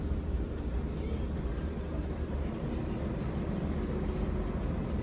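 Interior of a 1999 Volvo B10L bus under way, heard from the rear seats near the engine: the rear-mounted six-cylinder diesel gives a steady low drone under road and body noise.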